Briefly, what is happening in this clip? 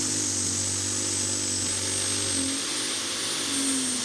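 Super Stock pulling tractor's turbocharged diesel engine running at full power down the track, with a high turbo whistle over it. The engine pitch wavers up and down through the pull.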